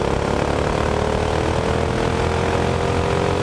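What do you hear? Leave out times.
Racing go-kart engine running at speed, heard from the driver's seat.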